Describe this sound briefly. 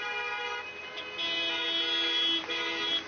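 Many car horns honking together from a slow motorcade, overlapping into a loud, chord-like blare.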